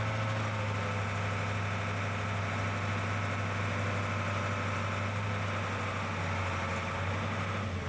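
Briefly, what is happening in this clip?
Caterpillar 3208 V8 diesel of a Ford F800 digger derrick truck running at raised speed to drive the hydraulics as the telescoping boom extends. A thin whine follows the engine speed.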